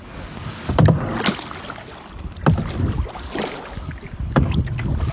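Kayak paddle worked one-handed: the blade dips and splashes into the water with a sudden splash or knock about once a second, over a faint wash of lapping water.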